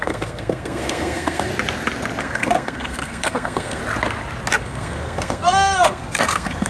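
Skateboard wheels rolling over a concrete skatepark surface in a steady low rumble, with several sharp clacks from the board scattered through. A short voice call comes about five and a half seconds in.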